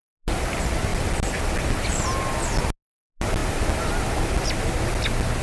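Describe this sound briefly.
Loud, steady hiss-like noise from a treetop nest webcam's microphone, cut by three short silent dropouts, with faint short high chirps of small birds over it.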